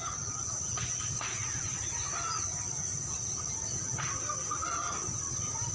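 Steady high-pitched insect drone, like crickets, with scattered short bird calls over a low rumble. Two sharp clicks come about one and four seconds in.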